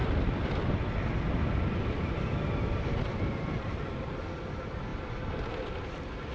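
Wind rushing over the microphone, with a motorcycle engine running steadily underneath while riding.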